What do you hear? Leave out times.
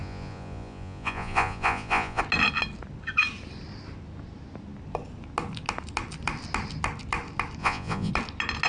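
A kitchen knife cutting through a set semolina pudding, its blade clicking against the bottom of a glass baking dish in quick runs of small clinks.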